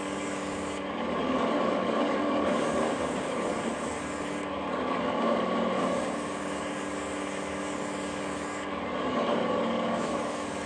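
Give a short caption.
Small airbrush compressor from a nail-salon airbrush kit running steadily with a pitched hum.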